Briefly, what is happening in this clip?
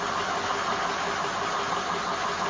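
Ford 6.0L Power Stroke V8 turbodiesel idling steadily with its ICP (injection control pressure) sensor unplugged; it keeps running without dying.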